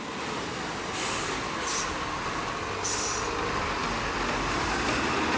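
Heavy diesel engines of a sand-loaded dump truck and a wheel loader running steadily, with three short hisses of air, typical of a truck's air brakes, about one, one and a half and three seconds in.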